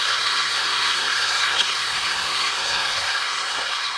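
Fisher-Price Construx Power Pack's small battery-powered motor running steadily with a whine, winding in a string to hoist a hanging toy vehicle. Two short clicks come through, one a little under halfway and one at the end.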